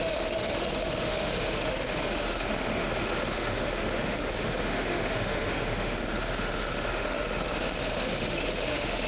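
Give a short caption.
Helicopter engine and rotor noise, a steady drone with a low hum, heard from inside the cabin in flight.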